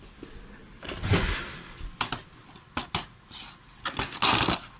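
Plastic DVD cases being handled and turned over: a short rustle, then several sharp clicks and knocks, the loudest about four and a half seconds in.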